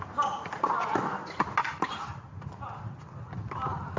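Tennis ball strokes and bounces during a rally on a hard court: a few sharp pops, the two loudest close together about two seconds in, with voices in the background.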